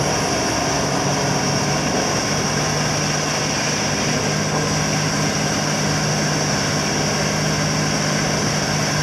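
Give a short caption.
Earthsaver P13 tub grinder with its CAT 3412 diesel engine running steadily at working speed, with a steady high whine over the engine note.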